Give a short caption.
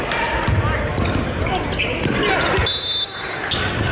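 Basketball being dribbled on a hardwood gym floor, a run of sharp bounces, under the echoing chatter and shouts of a crowd in a gymnasium.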